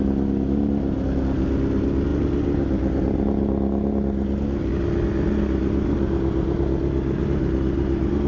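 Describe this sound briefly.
Motorcycle engines idling close by with a steady low rumble.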